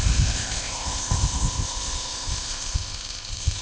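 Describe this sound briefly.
450-class RC helicopter hovering low and touching down.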